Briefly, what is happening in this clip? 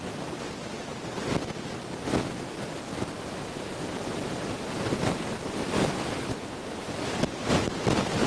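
Wind buffeting the microphone: a rushing noise that swells and fades in gusts.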